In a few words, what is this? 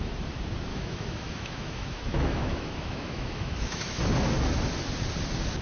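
wind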